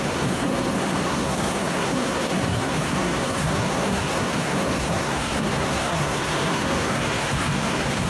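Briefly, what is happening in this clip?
Three-rail model trains running along metal track, a steady running noise of wheels and motors with no pauses.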